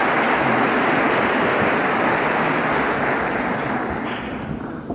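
Audience applauding, steady at first and dying away over the last two seconds or so.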